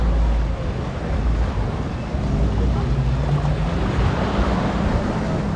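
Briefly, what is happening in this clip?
Seaside ambience in the shallows: wind buffeting the microphone and small waves washing in, under the drone of a boat or jet-ski engine offshore, with voices of people on the beach.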